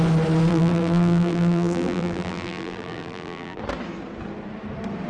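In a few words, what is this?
race car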